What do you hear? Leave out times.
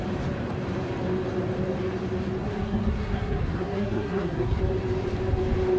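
Loaded coal hopper cars of a heavy freight train rolling slowly up the grade: a low rumble of wheels on rail with a steady droning tone over it.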